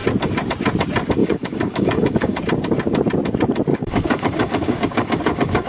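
Small steam launch engine running under way, beating steadily at about six strokes a second, with some steam hiss and water noise.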